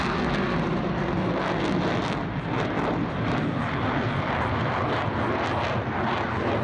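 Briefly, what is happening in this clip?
F-16 fighter jet engine running loud as the jet flies past and climbs away, a harsh crackling roar.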